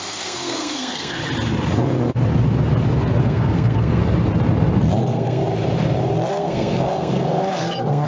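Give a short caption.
Drag-racing Ford Mustang's engine revving at the starting line.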